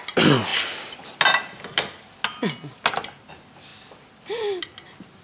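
A fork clinking and knocking against a plate in a handful of short, sharp strikes, with a brief voiced sound about four seconds in.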